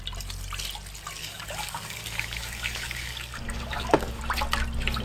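Water poured from a metal pot into a large glazed earthenware bowl, trickling and splashing onto salt. A few seconds in, a hand swishes the water around the bowl to dissolve the salt, with splashes.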